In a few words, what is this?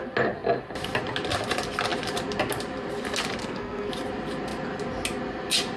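tableware handling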